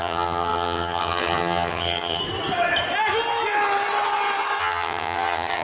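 Futsal ball and players' feet thudding on a sports-hall floor under spectators' shouting. About halfway through, many voices break into long, held shouts of cheering that carry on to the end.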